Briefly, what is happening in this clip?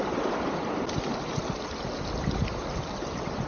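Small Baltic Sea waves washing onto a sandy beach: a steady rush of water that swells a little now and then.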